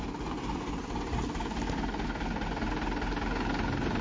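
Light cargo truck's engine idling with a steady low rumble.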